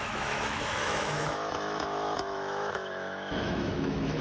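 Car engines from driving clips: an engine running with shifting pitch, then, after an abrupt cut about three and a half seconds in, a louder engine whose pitch slowly falls.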